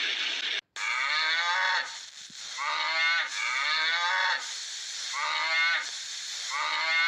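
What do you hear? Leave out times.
A string of different animal calls, one clip after another with short breaks between them.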